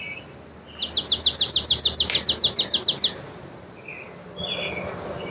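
A songbird sings a fast trill of about sixteen high, down-slurred notes, roughly seven a second, lasting a little over two seconds. Softer short chirps come before and after it.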